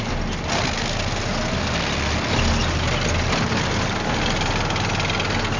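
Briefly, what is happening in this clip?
Tracked armoured vehicles on the move: engines running with a steady low rumble under the rattling clatter of their metal tracks.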